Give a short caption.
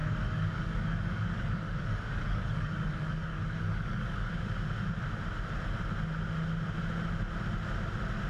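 Wind rushing over a helmet-mounted camera at road speed, with a Suzuki GSX-R 750's inline-four engine running underneath, its pitch rising a few times as the revs climb.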